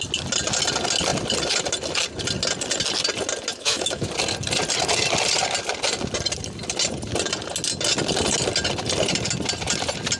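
Bicycle clattering and rattling continuously as it rolls fast over a rough dirt trail, with tyre noise on the loose, stony soil.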